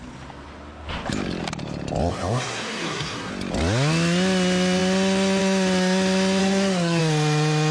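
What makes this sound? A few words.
chainsaw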